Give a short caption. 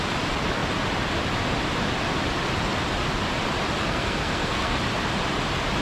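Waterfall pouring into a rocky pool: a constant, even rush of falling water.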